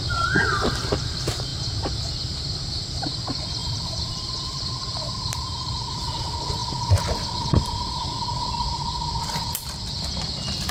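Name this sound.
junglefowl hen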